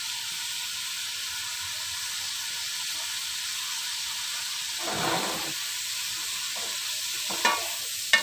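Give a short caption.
Diced bacon sizzling as it fries in melted butter in a pot, with a wooden spatula stirring it and knocking against the pot now and then in irregular clicks.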